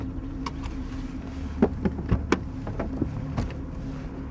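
Car engine running with a steady low hum. Several sharp clicks and knocks fall over it around the middle.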